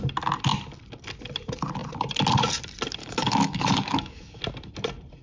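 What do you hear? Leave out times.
Plastic clicks and knocks as toy figures are handled and the toy washing machine's door is worked.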